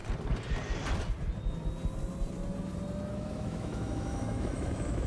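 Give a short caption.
Helicopter spooling up: the main rotor chops rapidly over a turbine whine that rises in pitch.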